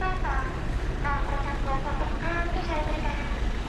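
Voices talking in short phrases over a steady low rumble.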